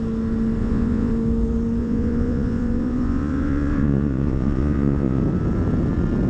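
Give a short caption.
Suzuki Bandit 600's inline-four engine and exhaust under way, accelerating through the gears.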